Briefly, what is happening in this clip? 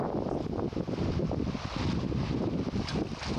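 Wind blowing across the microphone.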